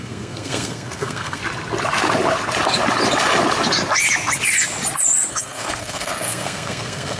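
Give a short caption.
Macaques scuffling in water.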